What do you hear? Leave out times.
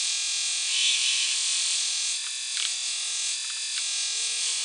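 A 2x72 belt grinder running while the steel blade of a chef's knife is ground lengthwise against the abrasive belt on the platen, a steady rubbing hiss.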